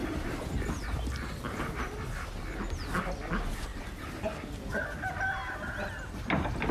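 Farmyard fowl calling on and off, with small birds chirping high; a longer call with a few stacked tones comes about four and a half seconds in, and a couple of sharp knocks sound near the end.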